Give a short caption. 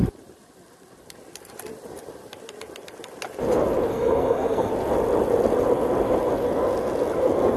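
Wind buffeting the microphone and road noise while riding a bicycle downhill.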